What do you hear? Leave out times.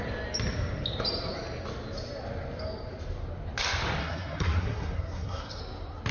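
A basketball bouncing on a hardwood gym floor and sneakers squeaking during play, with players' indistinct shouts echoing through the large hall.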